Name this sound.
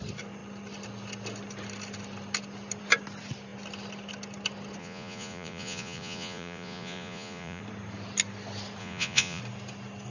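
bolts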